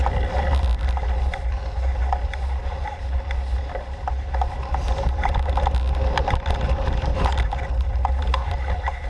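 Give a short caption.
Bike riding over a dirt trail, heard from a GoPro on the bike: a steady low rumble of wind and tyres with constant small rattles and clicks from the bike and mount.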